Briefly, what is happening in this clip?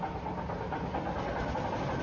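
Class 24 diesel locomotive's Sulzer six-cylinder engine idling at the platform, a steady run with a high whine over the engine note.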